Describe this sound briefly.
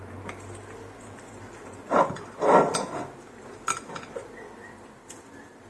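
Hands folding and rolling a pickled cabbage leaf around its filling on a ceramic plate: soft handling and rustling noise.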